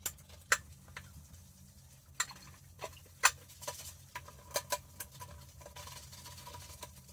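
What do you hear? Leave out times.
A toilet being wiped down by hand with a cloth.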